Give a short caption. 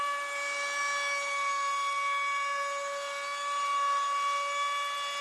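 Dremel rotary tool mounted under a small router table in a Dremel 335 plunge router attachment, running at speed with a steady high-pitched whine while a strip of wood is fed past a piloted router bit, routing a profile along its edge.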